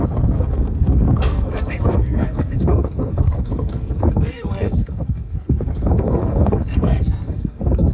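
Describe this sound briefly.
Wind gusting against a phone microphone, a heavy rumbling buffet that rises and falls.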